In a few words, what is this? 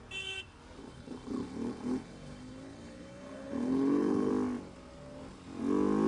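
motorcycle engine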